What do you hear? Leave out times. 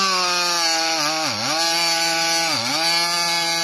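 Ported two-stroke chainsaw with an expansion pipe running at full throttle through a large log.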